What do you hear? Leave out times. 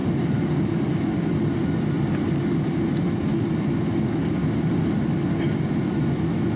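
Steady cabin noise inside a Boeing 777-300 in flight shortly after takeoff: a loud, even, low rumble of engines and airflow that does not change.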